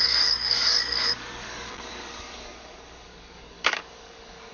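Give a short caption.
Bench grinder grinding a small metal part in two bursts pressed against the wheel.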